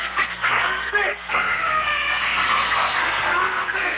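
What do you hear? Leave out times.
A grown woman doing a little girl's voice, bawling and wailing loudly in long, wavering cries: fake crying put on to sound like a spanking. A studio audience laughs along.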